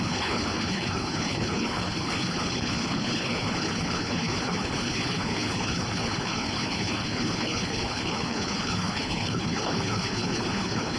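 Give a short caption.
Steady mechanical running of dairy milking equipment in a milking stall, with faint ticks.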